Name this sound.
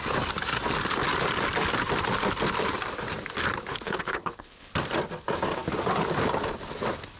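rubbish handling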